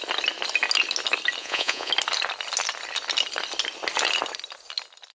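Domino-chain clatter: a dense, fast run of clicks from many small hard tiles toppling against one another, stopping suddenly near the end.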